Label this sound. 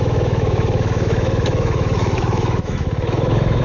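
scooter engine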